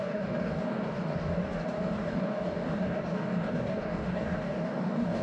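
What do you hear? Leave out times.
Steady mechanical hum with a constant mid-pitched tone, unchanging throughout.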